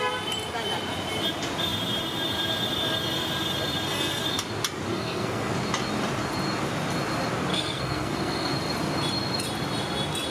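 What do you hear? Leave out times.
Roadside traffic noise, steady throughout.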